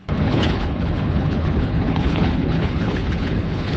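Cab noise of a 28 ft Class C motorhome driving on a bumpy dirt road: a steady rumble of the engine, tyres and body that begins abruptly just after the start.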